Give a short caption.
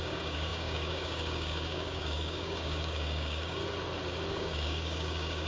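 Valmet 921 forestry harvester's diesel engine running steadily.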